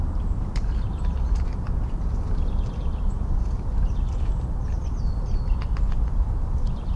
08:15 Berlin, Königsheide, Teich - pond ambience
Deutschland, 16 January 2022, ~08:00